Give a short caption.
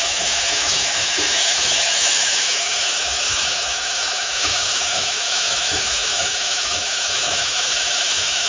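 Tomato sauce sizzling in a hot saucepan of toasted rice: a loud, steady hiss that slowly dies down, with a spoon knocking and scraping against the pan now and then.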